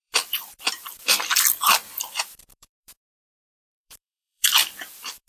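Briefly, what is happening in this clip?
Close-miked crunching and chewing of crisp vegetables, shredded cabbage and cilantro, in three bursts with silent gaps between.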